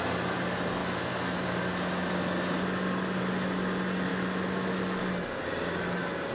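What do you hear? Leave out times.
Kubota M6040 SU tractor's four-cylinder diesel engine running under load as it pulls a disc harrow through wet paddy mud. Its pitch shifts up and down several times.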